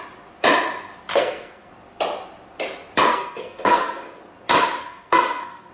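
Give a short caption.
Pickleball paddles striking a hollow plastic ball in a volley drill.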